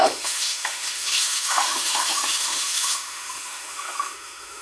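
Kitchen tap running in a steady rush for about two and a half seconds, then turned off.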